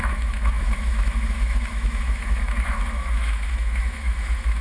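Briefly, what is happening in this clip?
Off-road 4x4 driving down a dirt forest track: a steady low rumble of engine and tyre noise, with a few faint knocks from bumps in the track.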